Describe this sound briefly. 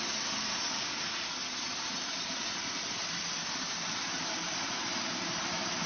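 Norwood LumberMate 2000 portable bandsaw mill running steadily: its engine drones while the band blade saws through an elm log, with a constant high hiss over the engine.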